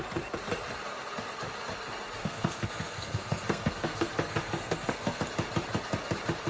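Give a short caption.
Built-in conical burr grinder of a Breville/Sage Barista Express espresso machine running, grinding coffee beans into the portafilter with a steady motor whine.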